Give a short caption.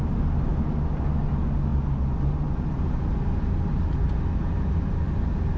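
1953 Chevrolet panel truck's inline six-cylinder engine running steadily while driving, heard from inside the cab with road noise.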